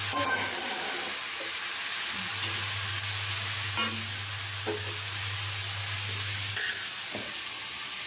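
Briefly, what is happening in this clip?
Chopped tomatoes and onions sizzling steadily in a steel kadhai, with a few brief clinks of a spoon against the pan.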